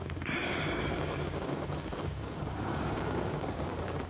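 A slow, soft breath out, starting about half a second in and fading over a second or so, over a faint low steady hum.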